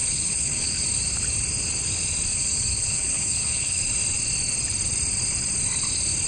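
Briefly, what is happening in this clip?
Crickets trilling steadily in a high chorus, with frogs croaking in short runs of three or four low calls a few times.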